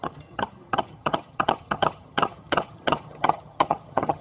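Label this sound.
footsteps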